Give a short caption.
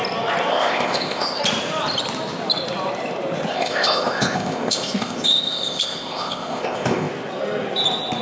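Indoor basketball game sounds echoing in a large hall: a ball bouncing on the hardwood court, brief high sneaker squeaks, and players' and spectators' voices.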